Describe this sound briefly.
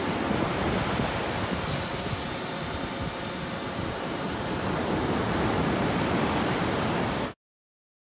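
Steady rushing noise of wind and surf at a beach, with a thin, steady high whine over it and a few low thumps.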